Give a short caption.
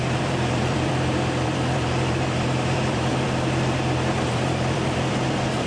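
Cabin noise of a single-engine propeller plane landing: the engine and propeller drone steadily.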